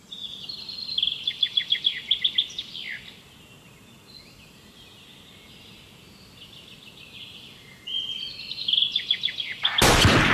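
Small songbirds singing in quick, high trills, in two bouts. About nine and a half seconds in, a sudden loud blast with a few sharp cracks rings on and slowly dies away.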